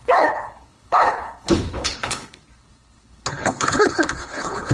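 Boxer dog barking: two loud barks, then a few quicker, softer ones, ending about two and a half seconds in. After a short gap, a busy jumble of noise and knocks starts about three and a half seconds in.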